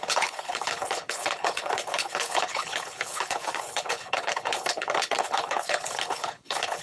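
Hockey stick blade rapidly tapping a puck back and forth on a tiled surface while stickhandling: a quick, irregular clatter of clicks and knocks, pausing briefly near the end.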